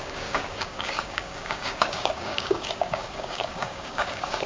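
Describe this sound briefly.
Newborn Weimaraner puppies suckling from their mother.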